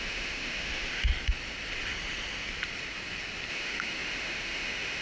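Steady rush of a fast glacier-fed whitewater river over boulders, with two dull thumps a little over half a second in and a couple of faint clicks.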